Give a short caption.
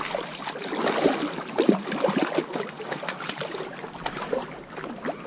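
A hooked bass thrashing at the water's surface beside a kayak, a string of irregular splashes.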